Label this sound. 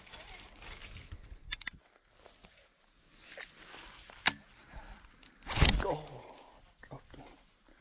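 water splash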